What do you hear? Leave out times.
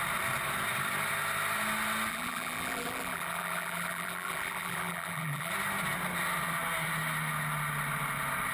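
Single-seater racing car engine at full racing load, its pitch climbing through the revs and dropping sharply at each gear change, several times over. A steady rush of wind and road noise runs under it.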